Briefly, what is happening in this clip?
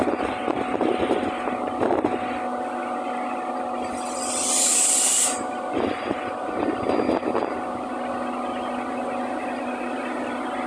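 Class 91 electric locomotive of an InterCity 225 set moving slowly past a platform.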